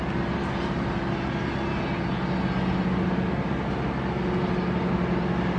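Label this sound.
motorcycle engine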